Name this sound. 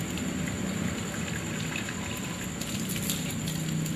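water tap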